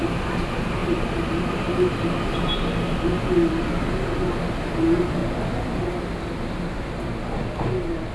On the platform waiting for the train, Message broadcasting station, Sony PCM D50 + Soundman OKM II